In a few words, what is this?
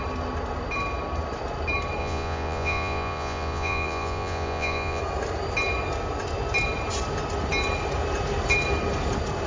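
diesel locomotive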